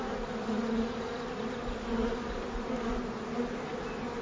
Soundscapes > Nature
In the bee box2- swarm of bees mono
Very close to the beehive... Only got one stitch :-) "sum, sum, sum" Some birds in the background.
hive, bee, swarm, buzzing, buzz, bees, beehive, hum, insects